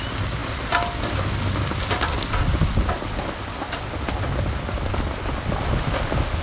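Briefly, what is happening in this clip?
Steady rain falling, with many individual drops pattering and dripping, and a few faint bird chirps.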